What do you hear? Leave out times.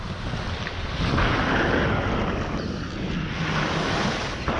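Wind rushing over the microphone of a camera carried down a groomed ski run, with skis hissing and scraping over the packed snow.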